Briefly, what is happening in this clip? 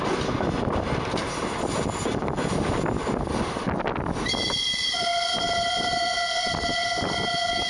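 Diesel passenger train running, its wheels and engine making a steady rumble and clatter.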